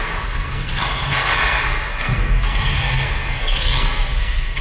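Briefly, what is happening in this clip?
Squash rally.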